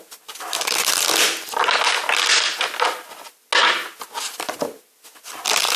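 A tarot deck being shuffled by hand: a run of papery rustling bursts, each about a second long, with short pauses between.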